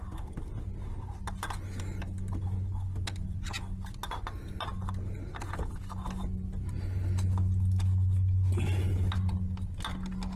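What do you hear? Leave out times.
Scattered light clicks and taps of a replacement automatic transmission filter and its housing parts being handled and pushed into place by hand.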